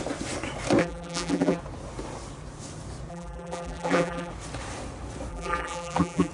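A few scattered knocks and thuds, then a quick run of small knocks near the end, as a cat shifts about in a cardboard box of bottles.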